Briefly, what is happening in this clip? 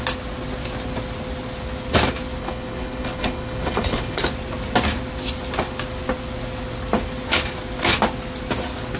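Irregular clicks and clacks of a disassembled Brother laser printer's plastic and sheet-metal parts being handled and fitted by hand.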